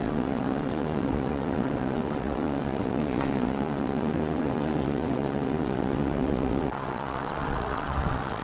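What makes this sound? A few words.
vehicle engine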